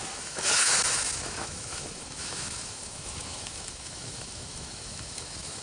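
Pelmeni in a pan of water over a wood campfire sizzling and hissing as a wooden spatula stirs them, with a louder burst of hiss about a second in. The fire crackles faintly underneath.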